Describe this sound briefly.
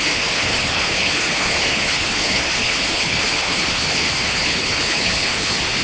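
Blade 180 QX micro quadcopter's small electric motors and propellers whining steadily in flight, loud and close through its onboard camera's microphone. The high whine wavers a little in pitch as the motors change speed.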